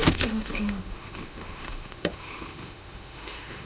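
Domestic cat purring close up while being stroked, a low steady purr, with a single sharp click a little past halfway.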